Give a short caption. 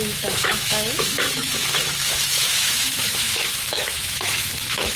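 Chopped peanuts and yellow spice paste sizzling in hot oil in a metal wok, stirred with a metal ladle that scrapes and clinks against the pan over and over through a steady frying hiss.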